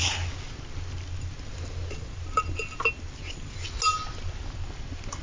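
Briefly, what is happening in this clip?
Camp cookware and utensils clinking.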